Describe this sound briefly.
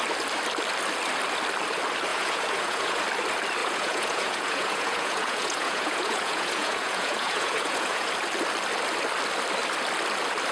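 A shallow stream running over rocks, a steady rushing of water.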